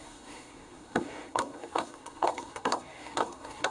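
A run of about eight sharp knocks on wood, evenly spaced at roughly two a second, starting about a second in.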